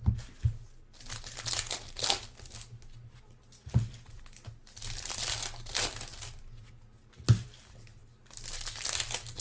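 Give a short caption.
Trading-card pack wrappers crinkling and tearing in repeated bursts as packs are ripped open and handled.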